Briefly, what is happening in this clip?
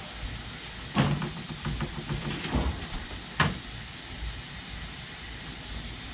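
Light rattling and knocking of a wire rabbit cage and a hard plastic freezer pack handled against it.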